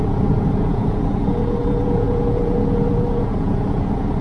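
A phone on hold plays one ring of a North American ringback tone, a single steady tone about two seconds long in the middle, over a steady low hum. The ringing means the hold line is still unanswered.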